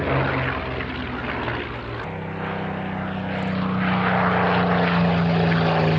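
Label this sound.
aircraft engine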